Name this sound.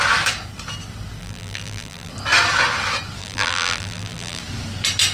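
fire starter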